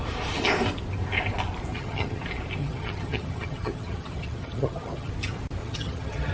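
Close-miked chewing of a mouthful of food: irregular wet smacks and mouth clicks, a little louder in the first second.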